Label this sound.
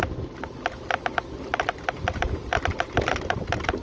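mobility scooter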